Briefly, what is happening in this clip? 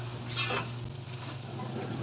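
Sliced garlic frying gently in oil in a steel wok, with a few sharp clinks of a metal spatula against the wok.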